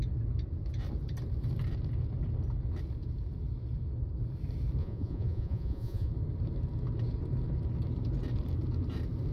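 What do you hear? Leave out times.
Road noise inside a moving car.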